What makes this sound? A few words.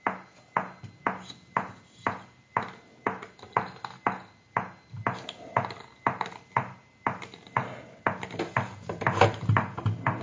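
speaker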